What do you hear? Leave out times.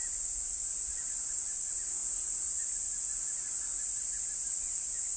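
Steady, shrill insect chorus with no break, a continuous high-pitched hiss. Low rumble sits under it.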